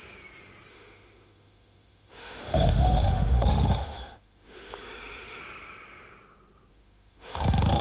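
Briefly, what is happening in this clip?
A man snoring in a slow, regular rhythm.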